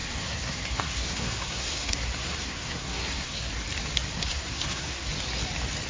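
Steady outdoor hiss with a low rumble and scattered small ticks and crackles, like light rain or dry grass being handled.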